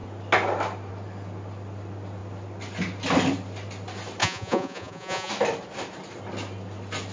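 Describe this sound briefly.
Refrigerator compartment being opened and rummaged through.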